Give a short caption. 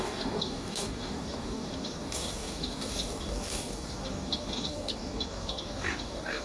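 Night chorus of frogs and insects.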